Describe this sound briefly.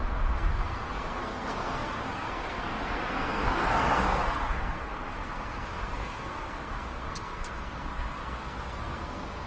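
Steady road traffic.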